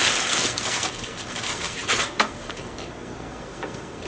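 Plastic packaging bag rustling and crinkling as it is pulled off an electric unicycle. The sound is busiest at first, with a few sharper crinkles about two seconds in.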